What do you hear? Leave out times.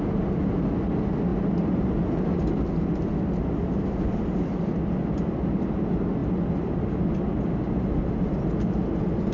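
Steady engine hum and rumble inside the cabin of an Airbus A320 taxiing after landing.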